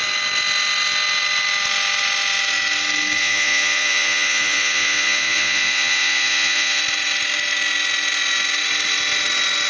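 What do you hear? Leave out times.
JML hands-free electric can opener running on a tin, its small motor giving a steady whir with a high whine as it works its way round the rim cutting the lid.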